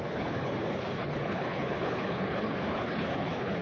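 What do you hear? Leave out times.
McDonnell Douglas MD-87 jet with two rear-mounted Pratt & Whitney JT8D turbofans, landing. A high engine whine grows louder on approach and falls in pitch as the jet passes.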